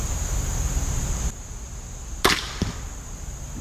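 Parker Thunderhawk crossbow fired once: a single sharp crack about two and a half seconds in, followed about a third of a second later by the faint thwack of the bolt striking the target bag 30 yards off. Crickets chirr steadily in the background.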